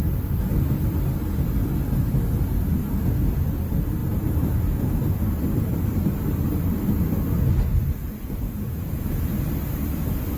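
Steady low rumble of a car driving at road speed, heard from inside the cabin: tyre and engine noise, easing slightly about seven and a half seconds in.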